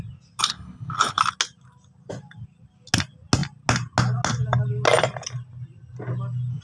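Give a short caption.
Claw hammer tapping bent, used nails straight against a wooden block.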